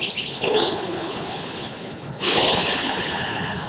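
A person's breath rushing out into the microphone, starting suddenly about halfway through and fading over a second or so. Small birds chirp faintly at the start.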